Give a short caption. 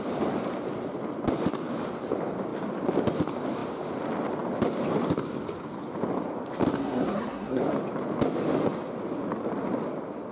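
Volksfeuerwerk Bär & Bock multi-shot firework firing shot after shot: a steady run of launch bangs and aerial bursts with a haze of crackle between them.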